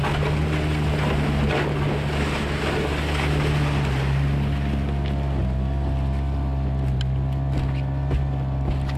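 Small Yamaha outboard motor running steadily while the aluminium hull of the boat grinds through slush and ice floes, with scattered sharp knocks of ice in the second half. The boat is stuck in the snowy slush ice and the motor is pushing against it.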